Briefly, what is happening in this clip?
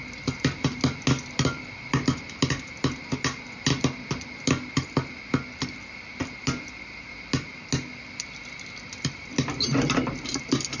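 Popcorn kernels popping in oil in a lidded stainless frying pan.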